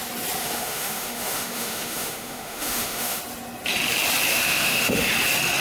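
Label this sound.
aerosol spray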